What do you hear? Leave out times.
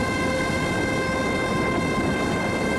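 Train horn sounding one steady note in three blasts.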